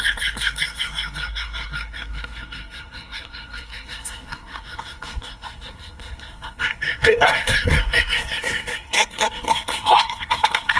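People laughing helplessly in quick, breathy bursts that die down through the middle and swell again about six and a half seconds in.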